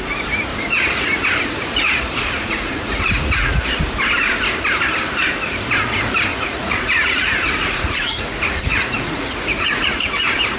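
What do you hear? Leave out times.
Birds chirping and calling, quick runs of short high notes again and again, over faint outdoor background noise.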